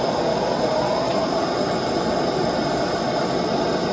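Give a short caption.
Gas burner of a small steel melting furnace running at full flame, a steady rushing noise without a break, while it heats gold for melting.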